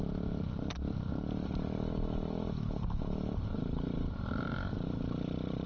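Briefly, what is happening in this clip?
Dirt bike engine running under way over a rough forest trail, heard from the bike itself, its pitch rising and falling with the throttle, with the clatter of the bike over bumps. A few sharp knocks stand out during the ride.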